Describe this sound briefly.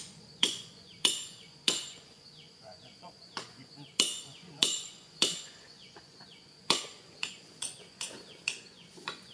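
Hammer blows driving climbing pegs into a tree trunk.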